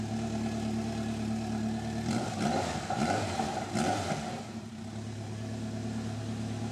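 Honda CB1100's air-cooled inline-four idling through homemade slash-cut exhaust tips. It is blipped a few times about two seconds in, settles back to a steady idle, and is blipped again near the end.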